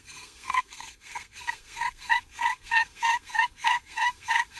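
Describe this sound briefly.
Bow drill for friction fire, a branch bow strung with a shoelace turning a wooden spindle in a fireboard.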